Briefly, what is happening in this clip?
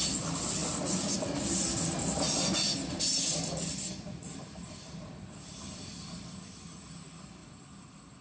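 A ČD class 680 Pendolino electric train passes a level crossing.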